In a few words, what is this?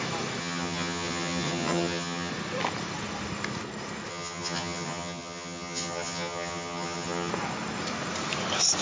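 vehicle engine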